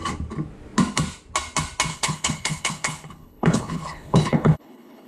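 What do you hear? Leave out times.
A small hammer striking a sheet-steel Tonka truck part in quick runs of ringing blows, straightening the metal.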